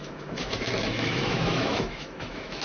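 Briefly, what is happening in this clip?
Hands working at the packing tape on a cardboard shipping box: a rustling, scraping stretch of tape and cardboard.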